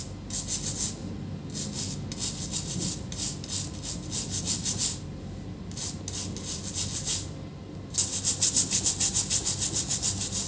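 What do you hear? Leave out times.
A brush scrubbing an SSD circuit board and its controller chip clean, in rapid back-and-forth strokes.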